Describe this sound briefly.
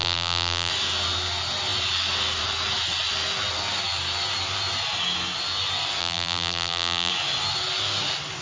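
Handheld electric sander running against a wooden door frame: a steady high motor whine over gritty sanding noise, its pitch wavering slightly as it is pressed and moved.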